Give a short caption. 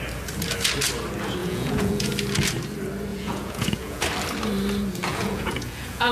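Indistinct low voices talking, with scattered sharp clicks and knocks.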